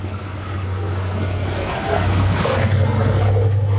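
A Great Western Railway HST pulling out of the station, its coaches rolling past with wheel and rail noise. Over this runs the steady drone of the rear Class 43 power car's diesel engine, which grows louder about two seconds in as the power car nears.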